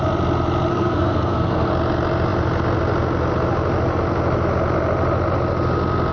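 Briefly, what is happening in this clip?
Fiat 640 tractor's diesel engine running steadily under load, driving a Mughal wheat thresher, with the thresher turning as wheat is fed in. The sound stays even and continuous throughout.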